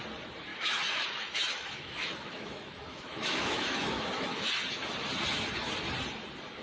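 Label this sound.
wind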